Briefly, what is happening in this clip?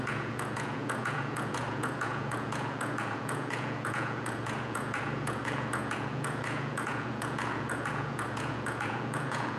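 Table tennis balls being struck back and forth: a continuous run of sharp clicks off bats and table, over a steady low hum.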